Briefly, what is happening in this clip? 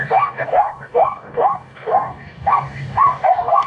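Animal calls.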